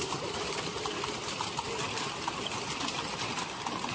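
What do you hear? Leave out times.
Miniature steam locomotive working a passenger train.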